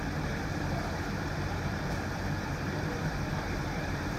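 Vehicle engines idling, a steady low rumble with no distinct events.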